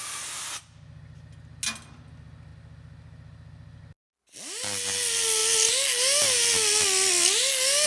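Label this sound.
parts washer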